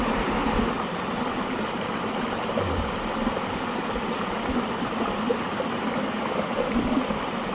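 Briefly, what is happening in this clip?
Small waterfall splashing steadily into a rock pool.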